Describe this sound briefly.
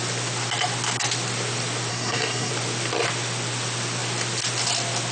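Close-up chewing and crunching of a Drumstick ice cream's crisp cone.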